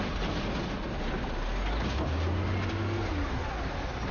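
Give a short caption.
Autocar garbage truck's engine revving up repeatedly as the truck pulls away and dropping back as it slows, its pitch climbing in steps through the gear changes, with occasional hisses from the air brakes.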